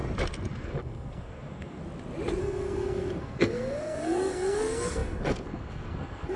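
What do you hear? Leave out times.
The electric motor of a Razor MX500 electric dirt bike whining, its pitch rising again and again as the bike speeds up and falling back when the throttle eases, with a few short spells at steady speed. Rushes of noise come and go over the whine.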